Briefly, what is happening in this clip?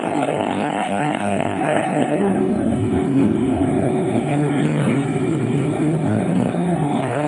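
Several racing lawn mowers' engines running hard, their pitch rising and falling over and over as they accelerate down the straights, ease off into the turns and pass by.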